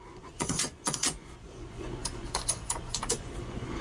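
Hornady Lock-N-Load AP reloading press cycled to throw a powder charge from its case-activated powder measure, with a cluster of sharp metallic clicks about a second in, then lighter clicks and clinks as the brass case is taken from the shell plate.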